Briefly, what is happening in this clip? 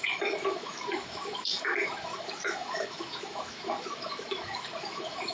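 Potato fries deep-frying in a pan of hot oil.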